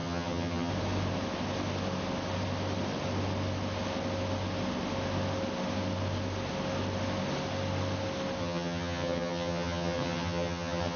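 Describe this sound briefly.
Bateau Mouche tour boat's engine running steadily under way: a low pulsing throb and a steady whine, over the rush of the churning propeller wake.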